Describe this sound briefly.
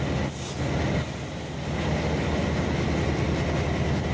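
Broad gauge diesel locomotives' engines running with a steady low hum.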